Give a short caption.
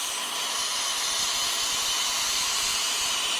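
Air-acetylene brazing torch burning with a steady hiss as it heats copper refrigerant line joints.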